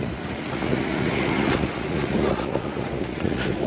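Loud, steady rushing of wind buffeting an outdoor microphone, with a rumbling low end.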